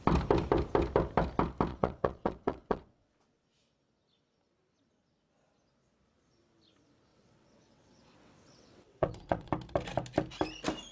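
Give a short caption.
Rapid, insistent knocking on a door in two runs.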